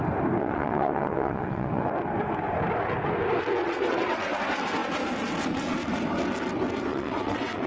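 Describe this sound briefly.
Jet noise from an F-16D Fighting Falcon's afterburning turbofan in display flight overhead.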